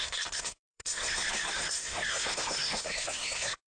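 Loud, harshly distorted and noisy effects-processed audio, with a garbled sound filling all pitches. It breaks off in two brief silent gaps, just before a second in and near the end.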